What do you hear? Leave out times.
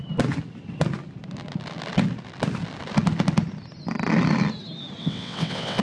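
Fireworks display.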